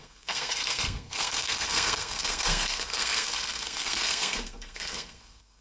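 Plastic courier mailer bag crinkling and rustling as it is handled and opened, with one sharper crack near the middle.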